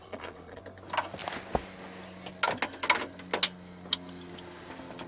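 Clicks and taps of a screwdriver and hands against a plastic radio mounting kit in a truck dash, a scattered handful with a low knock about one and a half seconds in and a quick cluster around the middle, over a steady low hum.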